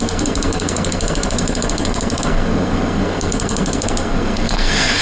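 Computer mouse scroll wheel ticking through its notches: a fast, even run of small clicks lasting about two seconds, then a shorter run about a second later, as the padding values are stepped up. A short hiss near the end.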